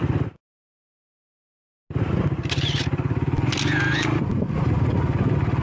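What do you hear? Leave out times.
Small motorcycle engine running steadily while riding along a rough dirt track.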